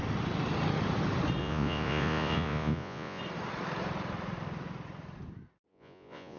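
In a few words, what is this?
road traffic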